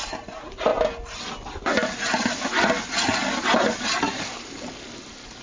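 A ladle stirring and scraping thick rambutan pickle in a large metal pan over a fire, with the oil sizzling loudest in the middle stretch before it fades.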